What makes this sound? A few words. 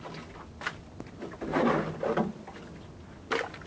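mortar splat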